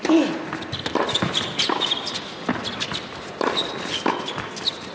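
Tennis rackets striking the ball: a serve just under half a second in, then a fast exchange of volleys with a sharp pop roughly every three quarters of a second. Shoes squeak briefly on the indoor hard court between the hits.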